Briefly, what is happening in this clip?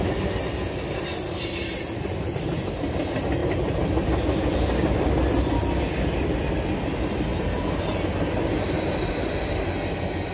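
Norfolk Southern freight train's cars rolling past close by: a steady rumble of wheels on rail.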